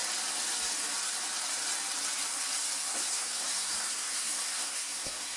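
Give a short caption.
Marinated boneless chicken cubes sizzling steadily in their released juices in a nonstick frying pan, stirred with a slotted plastic spatula, with a few faint scrapes of the spatula against the pan.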